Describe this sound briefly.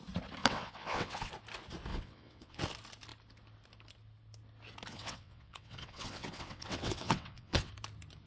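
Irregular crinkling and rustling with scattered sharp clicks and knocks.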